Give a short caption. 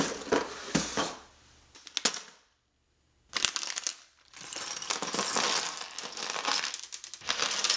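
A LEGO set being unboxed: long stretches of cardboard and plastic-bag rustling with bricks rattling inside the bags.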